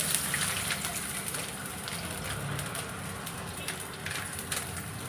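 Milk being poured into a frying pan of hot ghee, which crackles and sizzles with many small pops.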